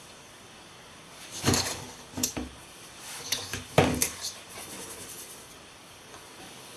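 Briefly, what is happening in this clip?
Baking soda being sifted from a plastic tub through a wire-mesh sieve into a stainless steel mixer bowl. The tub and sieve knock and rattle against the bowl in three short bouts.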